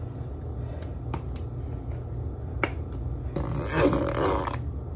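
Squeeze bottle of yellow mustard squirted onto potato salad in a glass bowl: one noisy squirt of about a second, a little over halfway in, with a few light clicks before it.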